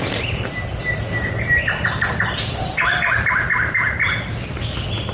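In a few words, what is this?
pelican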